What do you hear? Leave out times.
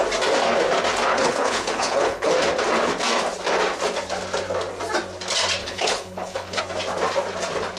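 Latex balloons being inflated by mouth and knotted together in pairs: the rubber squeaks and rubs against itself, with clicks as it is handled.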